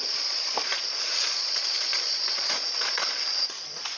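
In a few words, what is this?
insect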